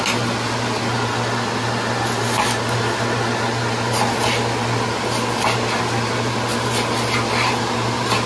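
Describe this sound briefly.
Steady mechanical hum of a fan or motor.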